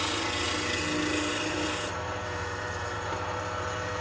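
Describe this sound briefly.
Clarke wood lathe running with a steady motor hum while sandpaper is held against the spinning turned wooden mallet, a continuous rubbing, rasping sanding sound.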